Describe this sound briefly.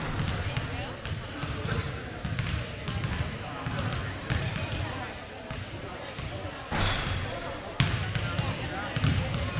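Several basketballs bouncing irregularly on a hardwood gym floor, many overlapping thuds, over indistinct voices of people talking in the gym.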